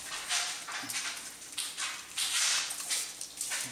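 Norwegian Elkhound dogs making small whimpering sounds and short breathy noises, the loudest a breathy puff about two and a half seconds in.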